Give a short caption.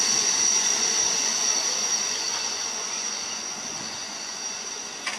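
Grain train's hopper wagons rolling past close by, with a steady high-pitched squeal from the wheels.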